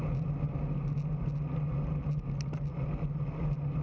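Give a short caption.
Steady wind rush and road noise on a camera riding on a moving road bicycle, with a constant low hum and a few faint clicks from bumps in the concrete road.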